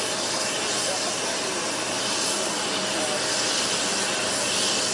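Jet aircraft engines running steadily: a continuous roar with a constant whine held on one pitch.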